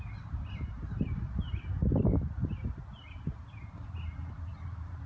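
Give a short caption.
Wind rumbling on the microphone.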